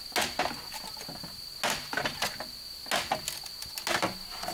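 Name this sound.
bamboo poles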